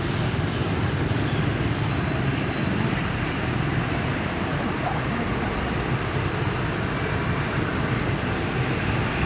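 Steady outdoor background noise, an even rushing hiss that holds at the same level throughout.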